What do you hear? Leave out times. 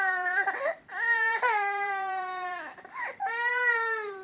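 A toddler crying: three long wails, each a little falling in pitch, the last fading away.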